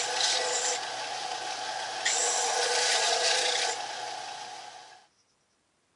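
Small benchtop belt sander running with a steady motor hum while a walnut knife handle is pressed against the sanding belt, giving a hissing sanding rasp twice: at the start and again about two and a half to three and a half seconds in. The sound stops abruptly about five seconds in.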